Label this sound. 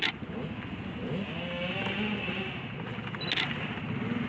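motorcycle engine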